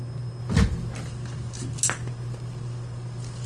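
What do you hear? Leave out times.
Jinkai SC-3 hand crimping tool pressing an aluminum crimp sleeve onto heavy monofilament leader.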